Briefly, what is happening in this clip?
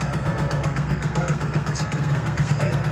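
Honda NSR250R SP's two-stroke V-twin idling steadily, with no revving. The owner says the engine's revs won't climb properly and the bike is not yet in a state to be ridden.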